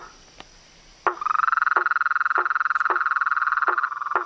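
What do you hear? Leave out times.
Frogs calling at a pond at night.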